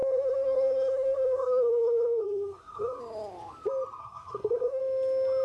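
Puter pelung (Streptopelia risoria) dove singing: two long held coos, each over two seconds and ending in a small drop in pitch, with a few short falling notes between them.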